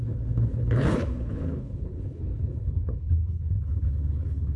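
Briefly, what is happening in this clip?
Dodge Challenger SRT's supercharged V8 exhaust idling with a deep rumble, blipped in several quick revs.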